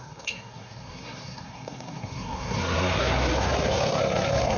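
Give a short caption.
A motor vehicle passing close by.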